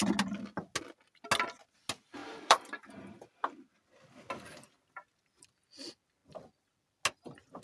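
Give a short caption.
Stones and chunks of ice knocking and scraping together as a hand digs in a rock crevice to break out natural ice: scattered sharp clicks throughout, with stretches of rough scraping.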